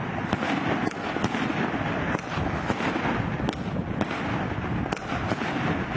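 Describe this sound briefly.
Fireworks going off in a dense, continuous barrage: many overlapping bangs, pops and crackles with no pause.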